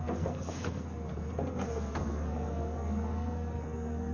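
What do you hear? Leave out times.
Volvo EW160 wheeled excavator's diesel engine running steadily, with a hydraulic whine that rises and falls slightly as it works a mowing basket.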